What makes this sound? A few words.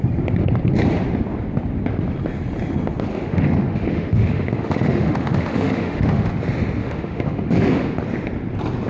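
firecrackers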